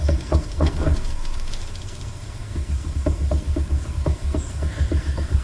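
Irregular light clicking, a few clicks a second, from the driveline and A727 TorqueFlite transmission of a 1964 Dodge Custom 880 as the driveshaft is lifted by hand and the transmission and engine shift together. The owner takes it for a failed transmission mount.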